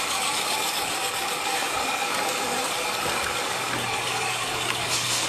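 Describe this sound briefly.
Electric-motor-driven cutting machine running steadily with a constant whine, as a slab of peanut rice puff candy is rolled through its blades.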